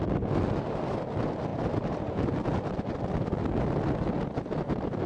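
Wind buffeting the microphone in gusts, a dense rush that covers everything else.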